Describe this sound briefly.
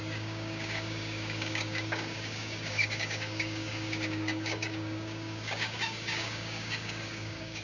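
Diesel engines running steadily: a JCB backhoe loader working.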